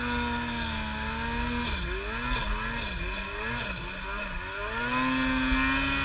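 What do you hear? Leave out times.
Snowmobile engine revving up and down under load as the sled is ridden through deep powder.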